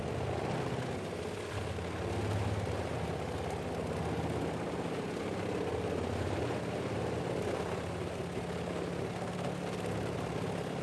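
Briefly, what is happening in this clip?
Large horizontal wood grinder running steadily under load, its diesel engine droning while the chain infeed and spiked feed roller pull in logs and stumps and the rotor grinds them to mulch.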